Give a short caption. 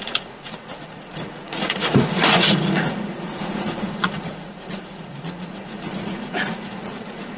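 Irregular small clicks, taps and rattles of hands working on an electric motor's wiring: wire leads, plastic connectors and hand tools being handled and set down, with a few louder knocks.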